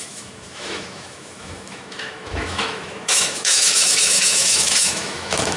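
A brush scrubbing the inside of a graphics card's perforated metal backplate. A few faint rubs come first, then a click, then about a second and a half of fast, rasping back-and-forth strokes about three and a half seconds in.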